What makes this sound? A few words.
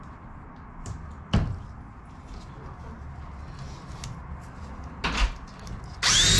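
cordless drill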